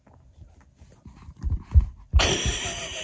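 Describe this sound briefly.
Soft thuds on a sofa cushion as a small dog moves about.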